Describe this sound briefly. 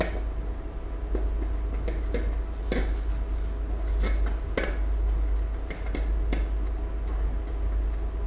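Pastry brush scraping and tapping inside a metal cake pan as the pan is greased with butter, with small knocks as the pan is tilted and turned.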